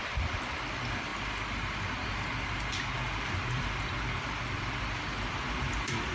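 Steady hiss over a low rumble, with a faint tick about halfway through and a sharp click near the end.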